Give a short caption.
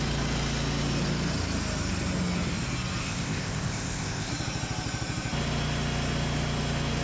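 Woodland Mills HM130MAX bandsaw mill running under power as its blade cuts a large fir log, a steady engine sound whose note shifts several times. The mill is dragging like a car with the emergency brake half on, a sign that something is wrong with it.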